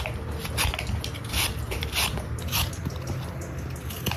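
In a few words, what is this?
vegetable peeler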